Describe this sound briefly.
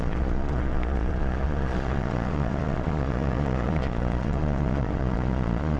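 Car driving along a town street, heard from inside the cabin: a steady rumble of engine and road noise, strongest at the low end, with a few faint ticks.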